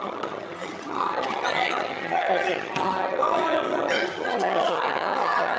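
Several people talking at once, overlapping conversation near the microphone, with a single sharp knock about three seconds in.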